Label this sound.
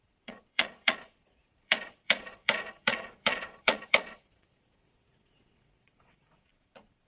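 tool strikes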